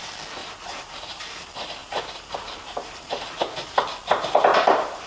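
Light clicks and knocks of metal parts being handled and worked loose at a van's rear suspension strut, sparse at first and coming more often in the last second or so.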